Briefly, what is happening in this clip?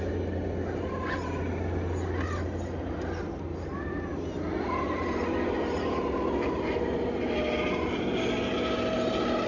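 Electric motors and gearboxes of radio-controlled scale crawlers whining as they crawl, the pitch rising and falling with the throttle.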